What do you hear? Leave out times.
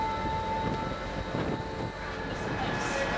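Steady rumble and hiss of machinery on a ferry's car deck.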